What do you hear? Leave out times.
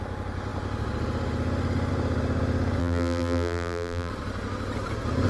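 Yamaha Ténéré 700's parallel-twin engine running under way on a gravel track, the throttle opening and easing off in repeated surges.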